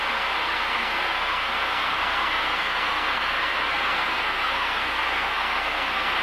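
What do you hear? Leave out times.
Cessna 172's piston engine and propeller running steadily in level cruise, heard inside the cockpit as an even drone with wind noise.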